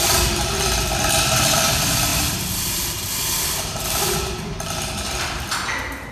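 Chain hoist worked by hand, lifting an aluminum boat hull: a steady rattle of chain and ratcheting clicks from the hoist's gearing.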